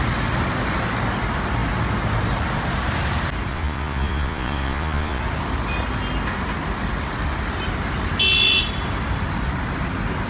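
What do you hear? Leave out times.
Steady road traffic.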